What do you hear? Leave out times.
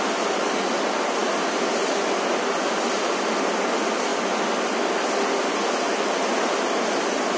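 Steady, even machinery noise of a municipal solid waste sorting line running, its conveyors and trommel drum screen giving an unbroken din with no separate knocks or clatters.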